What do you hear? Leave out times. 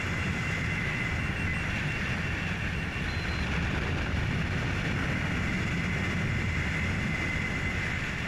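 Wind rushing over an action camera's microphone during a descent under an open parachute.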